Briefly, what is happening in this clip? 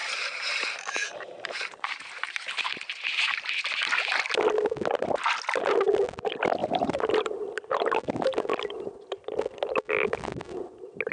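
Sea water sloshing and gurgling around a camera on a fishing line as it is dragged through the water and lifted out. Under it runs a steady hum, and there are scattered sharp clicks in the last part.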